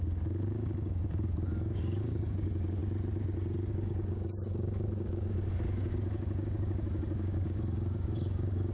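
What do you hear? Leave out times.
Honda Tiger's single-cylinder four-stroke engine running through a CJDW racing muffler, heard from the rider's seat while riding. It holds a steady drone.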